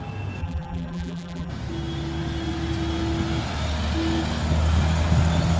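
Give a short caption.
City road traffic going by.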